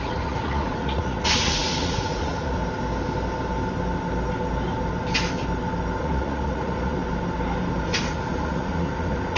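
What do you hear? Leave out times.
Steady hum of a Long Island Rail Road M7 electric railcar heard inside its small restroom, with a few fixed tones in it. About seven short sharp knocks and rattles from the restroom fittings come through it.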